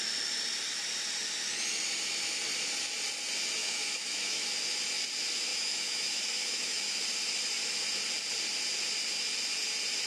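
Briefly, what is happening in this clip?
A few light knocks.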